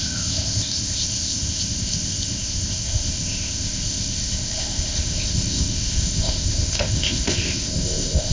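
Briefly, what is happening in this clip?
Open-air ambience: a steady low rumble of wind on the microphone.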